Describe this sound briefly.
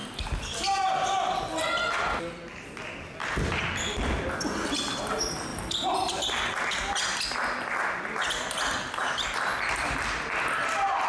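Table tennis rallies: the ball clicking on the table and off the paddles in quick back-and-forth exchanges. More ball clicks come from neighbouring tables, echoing in a large sports hall.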